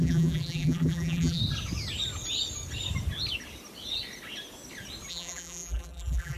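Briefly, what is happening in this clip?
Wild birds chirping and calling over a steady high hum.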